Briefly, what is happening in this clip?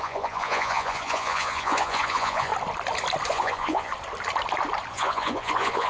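Shallow, fast river water trickling and burbling steadily over stones.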